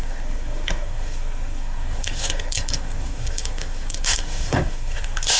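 A 2024 Bowman Chrome baseball card pack being torn open by hand. A faint click comes about half a second in, then a run of short, crisp rips and crinkles of the pack wrapper through the second half, as the cards are pulled out.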